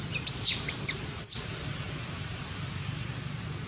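Five or six quick, high-pitched chirping calls, each sweeping up and down, in the first second and a half, over a steady low rumble.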